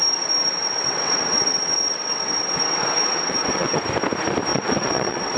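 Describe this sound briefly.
Loram rail grinder train at work: a loud, steady, harsh grinding of the grinding stones against the rail.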